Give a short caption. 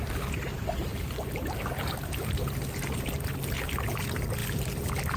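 Water sloshing and trickling as a hand net is swept through a shallow fish pond and lifted out.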